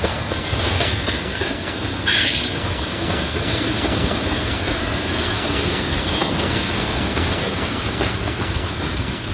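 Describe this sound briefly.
Providence and Worcester freight train of tank cars rolling past: a steady rumble and clickety-clack of wheels over the rail joints.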